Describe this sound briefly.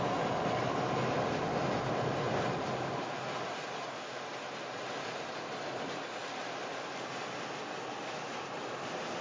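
Steady highway rumble of tyres and engines, heard from a moving car running alongside a tractor-trailer pulling double refrigerated trailers, with a low hum under the noise.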